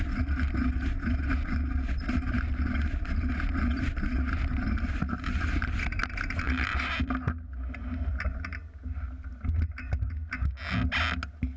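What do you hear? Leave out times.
Wind buffeting the mountain bike's camera microphone, with knobby tyres rolling over a dirt and gravel trail and the bike rattling in frequent sharp clicks.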